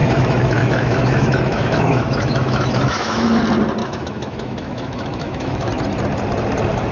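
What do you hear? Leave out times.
Classic cars and hot rods, including a lifted pickup, rolling past one after another at walking pace, their engines running at low idle with a steady low rumble.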